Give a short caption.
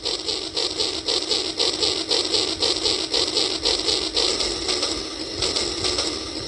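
Battery-powered toy steam locomotive running on plastic track with a quick, even rhythmic chugging.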